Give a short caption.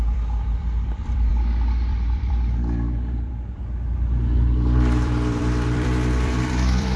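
Old truck's diesel engine and exhaust running loud with a deep steady rumble.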